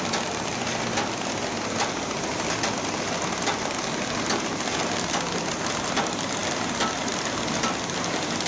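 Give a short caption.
Paper bag making machine running at speed: a steady mechanical clatter with regular sharp clicks from its moving parts.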